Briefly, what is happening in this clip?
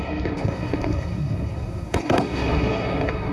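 Fireworks going off.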